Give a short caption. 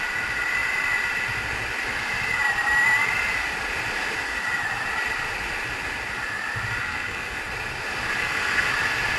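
Wind rushing over the camera microphone in paraglider flight, steady throughout, with a high whistle that wavers up and down in pitch.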